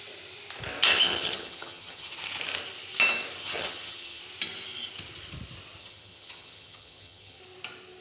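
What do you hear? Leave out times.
Egg-coated papad frying in hot oil in a metal kadai, a steady sizzle. A metal spoon scrapes and clatters against the pan in several bursts as the pieces are turned.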